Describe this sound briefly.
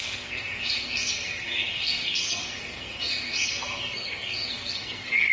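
Small birds chirping and twittering in quick clusters of high chirps, over a faint steady hum.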